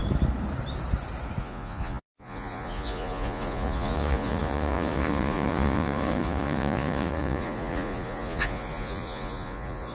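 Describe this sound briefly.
Outdoor ambience: small birds chirping over a steady low rumble of wind.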